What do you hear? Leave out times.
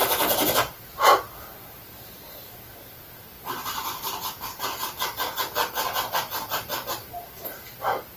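Charcoal scratching on canvas in quick, repeated hatching strokes.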